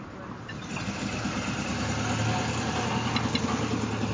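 A large vehicle's engine running with a steady low hum and throb, getting louder about a second in and then holding steady.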